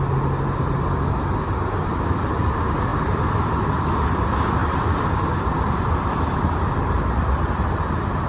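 Cars driving through deep floodwater, their tyres throwing up spray over a steady rush of water, with engines running under it. The sound cuts off suddenly near the end.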